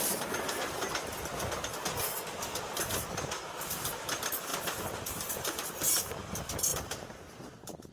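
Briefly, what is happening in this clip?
Ja-class steam locomotive Ja 1250 sounds its whistle.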